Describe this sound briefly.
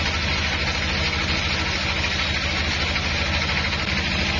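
Vertical band sawmill running.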